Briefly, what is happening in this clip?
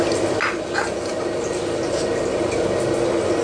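A metal spoon clinking and scraping against a bowl while a sausage-and-cheese skewer is coated in thick batter.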